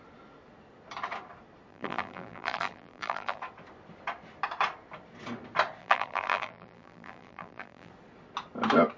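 Light metallic clicks and clinks of a steel spanner and nut on a battery terminal post as the nut is fitted and snugged down over a spring washer and copper bus-bar link, coming irregularly in small clusters.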